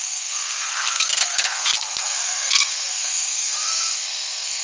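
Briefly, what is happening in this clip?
Handheld electric heat gun running steadily, its fan blowing a continuous hiss as it heats an aluminium engine crankcase to free the bearings.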